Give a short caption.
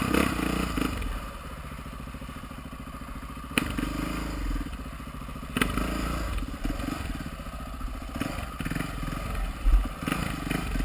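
Honda XR650R single-cylinder four-stroke dirt bike engine revving in repeated bursts of throttle.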